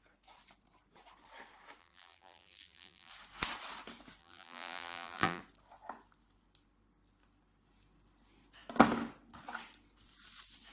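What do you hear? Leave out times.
Cardboard product box being opened by hand.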